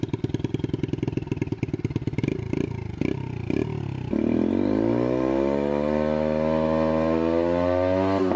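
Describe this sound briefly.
Turbocharged Loncin pitbike single-cylinder four-stroke engine being revved up and down several times.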